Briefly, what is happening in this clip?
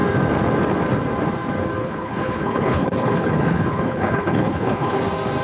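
Semi-truck air horns blowing long, overlapping chords, with the horns changing as each truck drives by. Diesel truck engines run underneath.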